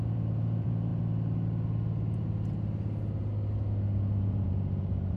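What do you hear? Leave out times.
Steady low drone of a vehicle's engine and road noise heard from inside the cab while driving, with a few faint clicks and rattles.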